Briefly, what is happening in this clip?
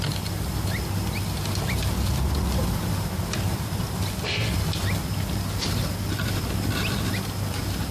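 Chukar partridge chicks peeping, many short rising cheeps scattered throughout, with a few sharp rustles or taps in the straw.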